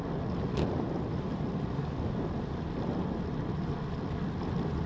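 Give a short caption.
Steady wind rushing over a Garmin VIRB action camera's microphone as a bike coasts downhill at about 23–25 mph.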